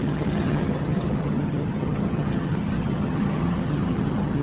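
Steady road traffic passing close by on a bridge deck, with a steady low engine hum running under the noise of the cars.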